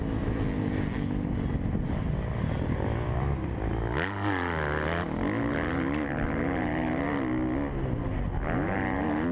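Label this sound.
dirt bike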